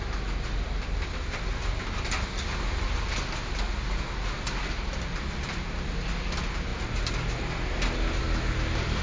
Xinxing Rd., Beitou Dist., Taipei City - Rainy Day
Beitou District, Taipei City, Taiwan, 30 November 2012